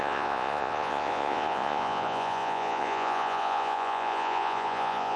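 Large stadium crowd cheering in a continuous, dense wall of voices, with drawn-out shouts inside it. Near the end a single loud held note rises above the crowd.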